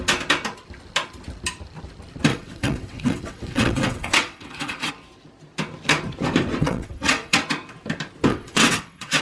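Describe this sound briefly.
A screwdriver clicking, scraping and knocking against the steel chassis of a small-form-factor desktop PC as a metal backplate bracket is pried loose.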